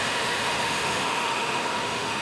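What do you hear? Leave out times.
Sawmill band saw running with a steady whine while its blade cuts lengthwise through a log.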